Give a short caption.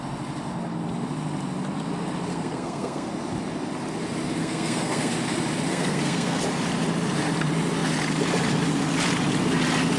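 Bobtailed Range Rover Classic's V8 engine working off-road, its pitch rising and falling.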